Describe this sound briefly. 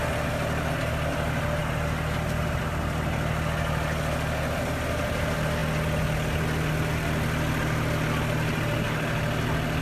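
Farm tractor engine running steadily as the tractor drives along, heard from on board close to the engine.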